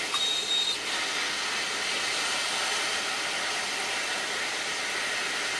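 Hot air rework station blowing a steady hiss of air at low airflow (about 25%). A short faint high tone sounds about half a second in.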